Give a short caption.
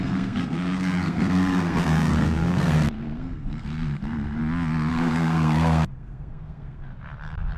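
Race ATV (sport quad) engines at high revs, rising and falling in pitch as the quads accelerate and pass. The engine sound changes abruptly several times.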